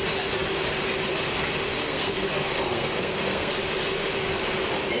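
Subway car running: a loud, steady rumble and rattle of the train in motion, with a steady whine running through it.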